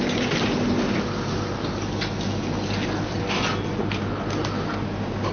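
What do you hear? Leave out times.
Hands mixing and scooping a large tub of chopped vegetable and mussel salad: moist rustling and squelching with scattered clicks of the plate, and a few sharp dish clatters.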